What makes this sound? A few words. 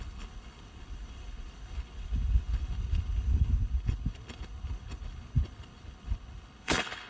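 air rifle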